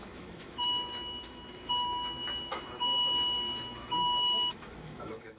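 Hospital bedside medical equipment beeping: four steady high beeps about a second apart, the last two loudest, over a faint murmur of the room.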